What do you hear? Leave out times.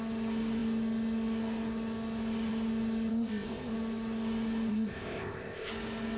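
High-speed pantograph test rig running.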